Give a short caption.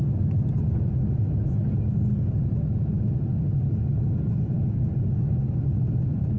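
Cabin noise of a Boeing 747 at takeoff thrust, heard from a window seat over the wing: a deep, steady engine roar.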